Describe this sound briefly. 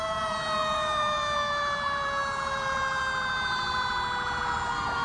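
Fire truck sirens.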